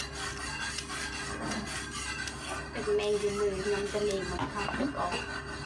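Julienne peeler scraping down a carrot in repeated rasping strokes, cutting it into thin strips. A brief humming tone sounds in the middle, and there is one sharp click a little under four and a half seconds in.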